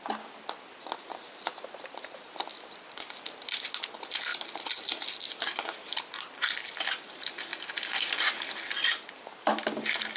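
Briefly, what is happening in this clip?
Kinder Surprise eggs being unwrapped and opened by hand: foil wrappers crinkling and tearing in bursts, with sharp clicks and knocks of the plastic toy capsules.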